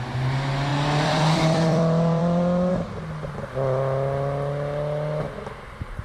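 Renault Clio 197's 2.0-litre four-cylinder engine, on a decat exhaust, accelerating hard past and away. The note rises through one gear, drops sharply at a gear change about two and a half seconds in, rises again through the next gear, then falls away near the end with a few short crackles.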